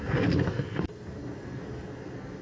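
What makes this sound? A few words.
handling noise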